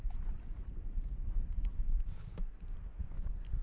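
Wind buffeting the microphone: a steady low rumble, with a few faint ticks.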